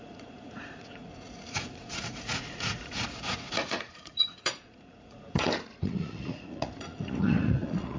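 A kitchen knife slicing through a red onion on a ceramic plate: crisp cutting ticks through the layers and several sharp clinks as the blade meets the plate.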